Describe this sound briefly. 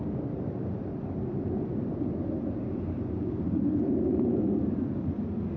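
Aerobatic aircraft flying overhead.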